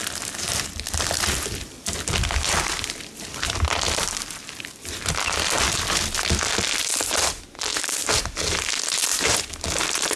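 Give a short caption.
Crunchy slime mixed with silica being kneaded, pressed flat and squeezed by hand.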